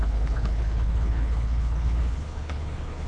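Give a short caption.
Scania S500 truck's diesel engine running steadily under way, heard inside the cab as a deep pulsing drone.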